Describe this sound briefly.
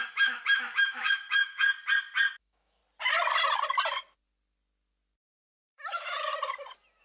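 A series of animal calls.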